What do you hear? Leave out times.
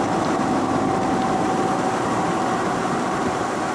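Diesel-electric freight locomotives, CSX GE ET44AH units with V12 four-stroke engines, running steadily as the train approaches.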